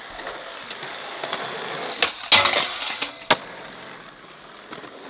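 Skateboard wheels rolling on concrete, building up, then three sharp wooden clacks of the deck hitting the ground between about two and three seconds in, the second one the loudest. After that, quieter rolling.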